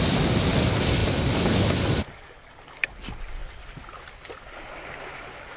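Wind buffeting the microphone and water rushing past a boat under way on open water, cutting off abruptly about two seconds in. After that, quieter water lapping with a few light clicks.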